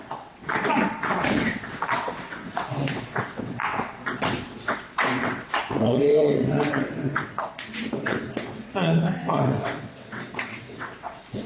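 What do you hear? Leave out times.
Table tennis ball being hit back and forth in rallies: a quick series of sharp clicks as the ball strikes the bats and bounces on the table.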